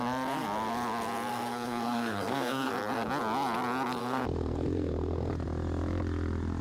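Trail-bike (dirt bike) engines running on a rough dirt track, the engine pitch rising and falling with the throttle. The sound changes abruptly to a steadier, lower note about four seconds in, and a quick rising rev comes near the end.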